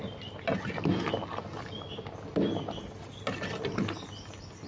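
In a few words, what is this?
ladle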